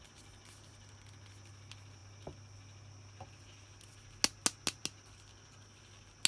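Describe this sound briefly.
Small plastic toy pieces and packaging being handled for an unboxing: scattered sharp clicks and taps, several in quick runs of three to six.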